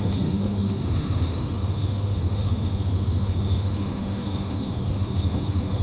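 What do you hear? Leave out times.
Steady, high-pitched outdoor insect chorus of crickets or similar trilling insects, running on without a break. Under it is a faint low rumble.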